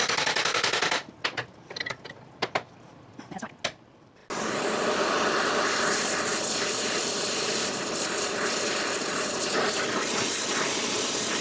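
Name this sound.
hammer and torch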